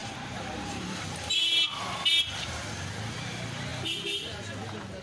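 Busy street ambience of traffic rumble and background voices, with two short horn toots about one and a half seconds in and a fainter one later.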